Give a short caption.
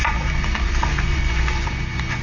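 Scattered clicks, knocks and light clinks from hands and tools working on a car's wiper cowl and bulkhead area, over a steady low hum.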